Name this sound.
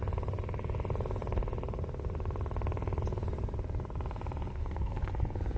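rumble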